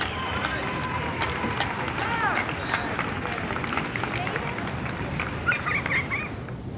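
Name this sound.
whistle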